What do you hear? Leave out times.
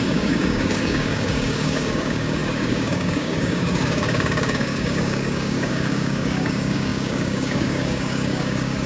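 Vespa scooter's engine running steadily while riding, its note holding a fairly even pitch, under a heavy rush of wind and road noise.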